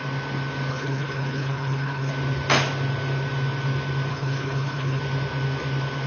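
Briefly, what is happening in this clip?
Creality Ender 3 V2 3D printer running a print.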